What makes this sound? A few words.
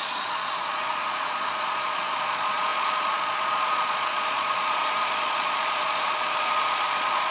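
hair dryer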